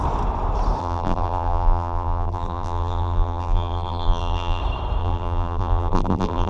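Floorball being played indoors: sticks and the plastic ball clicking and knocking again and again over the steady, echoing noise of the sports hall, with a few high squeaks in the middle.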